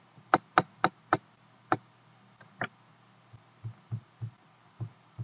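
Computer mouse clicks: a quick run of four sharp clicks, two more spaced out, then several softer, duller clicks.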